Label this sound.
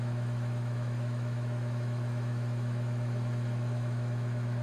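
microwave oven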